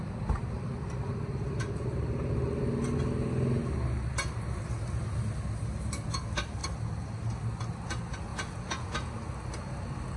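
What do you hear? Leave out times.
Eggs frying in a large wok at a street-food stall: a metal spatula clicks and scrapes against the pan, over a steady low rumble.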